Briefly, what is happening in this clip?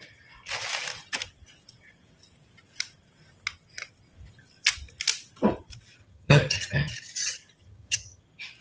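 Thin bamboo skewers being snapped in two by hand: scattered sharp snaps and clicks.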